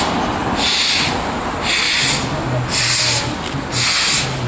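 Steam locomotive exhaust chuffing in slow, even beats, about one a second.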